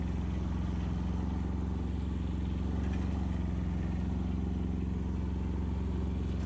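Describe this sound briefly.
Kubota compact tractor's diesel engine running steadily, heard from the driver's seat.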